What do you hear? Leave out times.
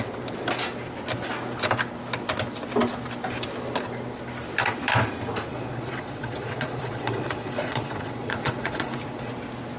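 Scattered light clicks and ticks of a small screwdriver turning out screws from a plastic laptop chassis, with hands handling the parts.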